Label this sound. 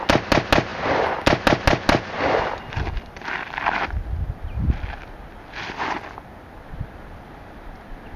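rifle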